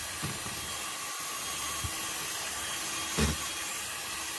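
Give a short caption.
Electric hand mixer running steadily, its beaters whipping thickened cream on the way to butter.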